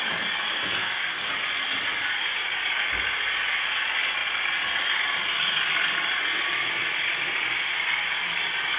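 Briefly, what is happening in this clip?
Bachmann class 37 model diesel locomotive running along the track, its motor and gears making a steady whirring, clattering mechanical noise; the model runs noisily.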